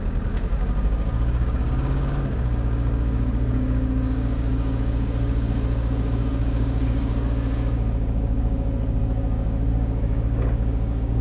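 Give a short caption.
Kubota KX161 mini excavator's diesel engine being started: a few short warning beeps.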